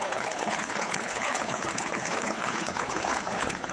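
Large stadium crowd applauding, a dense, continuous wash of clapping from thousands of hands.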